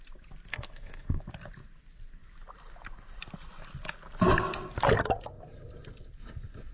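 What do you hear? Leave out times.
Water sloshing and gurgling around an underwater camera, with many small clicks and ticks.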